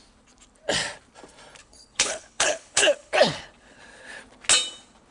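A hammer strikes a Litelok Gold flexible bike lock about seven times in quick, uneven succession, each blow with a short grunt of effort. The lock has been chilled with freeze spray in an attempt to shatter it.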